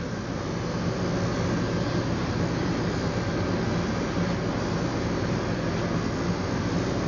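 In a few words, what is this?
hair clipper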